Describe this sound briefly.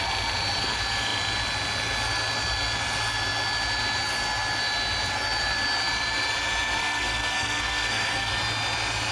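Electric hair clipper running steadily while cutting hair, a motor whine whose pitch drifts slightly.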